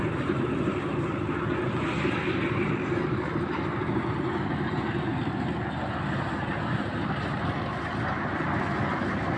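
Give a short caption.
Concrete mixer running steadily at a building site: a constant engine hum under a shifting rushing noise.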